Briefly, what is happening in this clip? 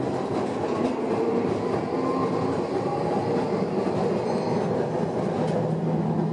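Interior of a 1928 Milan "Peter Witt" streetcar under way: a steady, loud rumble of wheels on rails and the rattling car body, with a few sharp clicks here and there.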